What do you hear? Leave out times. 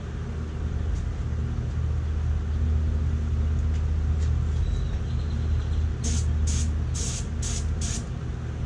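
HVLP spray gun spraying Cerakote high-temperature air-cure ceramic coating onto an exhaust downpipe.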